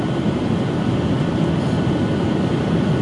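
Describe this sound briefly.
Steady in-flight cabin noise of a Boeing 737 MAX 9 in flight: its CFM LEAP-1B turbofan engines and the air rushing past the fuselage, heard from a window seat, a deep even rumble with a faint steady high whine.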